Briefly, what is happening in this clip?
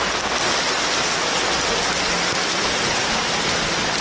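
Heavy rain falling steadily and hard, heard from inside a car.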